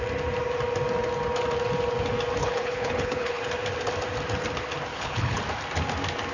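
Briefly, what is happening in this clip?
Model train running on the layout track: a steady electric motor whine with a low rumble and the clicking of wheels over rail joints.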